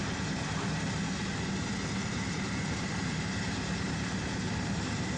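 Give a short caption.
Drum wood chipper running steadily with no wood being fed, a loud even hum with a strong low tone and no chipping impacts.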